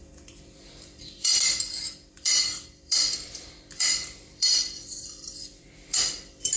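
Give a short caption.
A metal spoon clinking and scraping against a glass mixing bowl while batter is stirred and scraped out, in irregular sharp taps.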